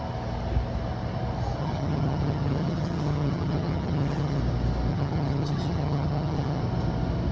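Tokaido Shinkansen 700 Series train running, heard from inside the car: a steady low rumble with a faint steady tone above it.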